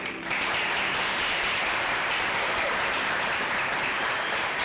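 A mariachi band's final chord, with trumpet and guitars, cuts off at the start, and about half a second in a room full of people breaks into steady applause.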